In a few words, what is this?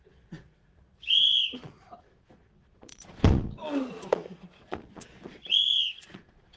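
whistle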